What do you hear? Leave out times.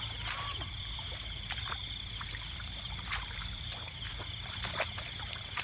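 A chorus of night insects trilling steadily in high, fast-pulsing tones.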